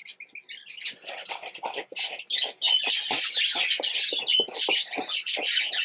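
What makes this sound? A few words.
wiping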